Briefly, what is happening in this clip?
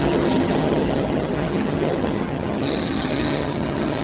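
Subway garbage train hauled by retired R42 cars rumbling through an underground station. It grows louder as it approaches and passes.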